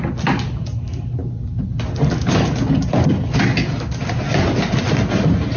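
Cardboard toy box being handled and opened: scattered knocks, scrapes and rustles of the box and its flaps, with a quieter pause about a second in.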